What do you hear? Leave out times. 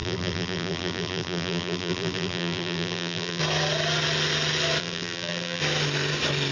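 Turbocharged diesel engine of a John Deere light super stock pulling tractor running flat out under load as it drags a weight sled, with a high turbo whine over the engine note. It grows louder.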